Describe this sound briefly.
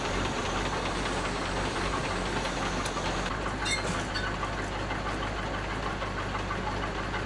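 Truck crane's engine idling steadily, a low even drone.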